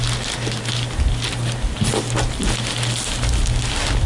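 Hands scrunching a damp cotton hoodie on a plastic drop cloth: scattered soft crinkling and rustling of the plastic sheet and fabric, with a sharper crackle about halfway through, over a low steady hum.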